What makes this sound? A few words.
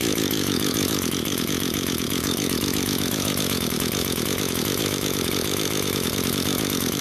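string trimmer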